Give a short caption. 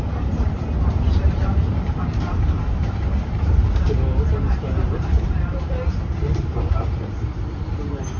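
Interior of a moving shuttle bus: the bus runs along the road with a steady low rumble and a few faint clicks and rattles.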